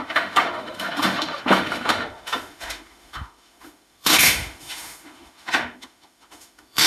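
Welded wire mesh rattling and scraping as it is laid over a wooden gate frame. Then sharp shots from a pneumatic staple gun fastening the mesh to the wood: two loud shots a few seconds apart, with a lighter one between.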